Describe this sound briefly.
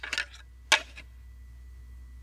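Rattling antlers: a pair of deer antlers clacked and ground together in short, irregular clusters of sharp clicks with pauses between. It is a subtle rattling sequence imitating two young whitetail bucks sparring, to call a buck in.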